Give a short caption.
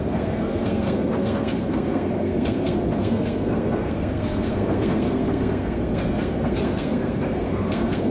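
Bangladesh Railway intercity passenger train rolling past close by: steady rumble of the coaches with wheels clacking over rail joints in repeated groups of clicks.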